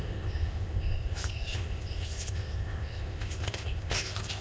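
Steady low outdoor rumble with a few scattered light clicks and rustles.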